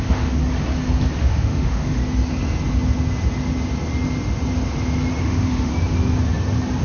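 Ride noise inside a Siemens S200 LRV4 light-rail car under way: a steady low rumble of wheels on track with a pulsing hum, and a faint whine that slowly rises in pitch.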